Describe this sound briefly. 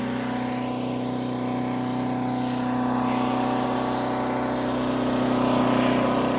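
Harbor Freight chipper shredder's gas engine running steadily at full speed.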